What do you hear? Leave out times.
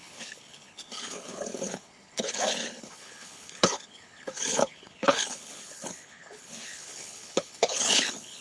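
Flat metal spatula stirring and scraping dry-roasting ragi flour around an aluminium kadai, in irregular scraping strokes broken by a few sharp knocks of the spatula on the pan.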